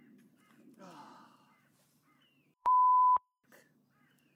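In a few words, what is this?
censor bleep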